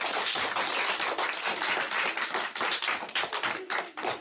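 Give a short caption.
Applause from a small audience.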